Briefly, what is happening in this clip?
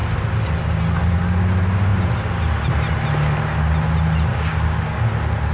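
Construction machinery running across the river.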